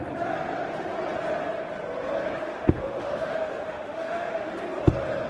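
Three steel-tipped darts striking a Unicorn bristle dartboard, one about every two and a half seconds, each a short sharp thud, over the steady murmur of an arena crowd.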